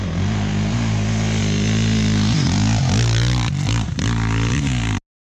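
Dirt bike engine running at a steady pitch, then revving up and down several times from about two and a half seconds in; the sound cuts off suddenly near the end.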